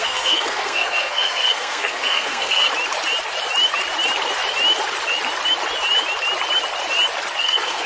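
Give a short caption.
Outdoor ice-rink ambience from many skaters: a steady hiss, typical of skate blades on ice, with a running string of short high chirps.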